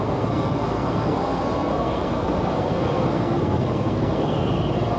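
Steady traffic noise heard from a vehicle moving along a city street: a low engine hum with tyre and wind noise.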